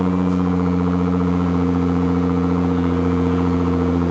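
Nissan R35 GT-R's twin-turbo V6 idling steadily through a titanium catback exhaust with its valves open, on its first run with the new system. The tone shifts slightly and gets a little quieter near the end.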